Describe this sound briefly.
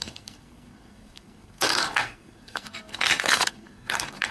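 Kinder Joy egg foil wrappers and paper being crinkled and torn by hand, in irregular bursts with pauses between. Several separate sharp clicks are mixed in.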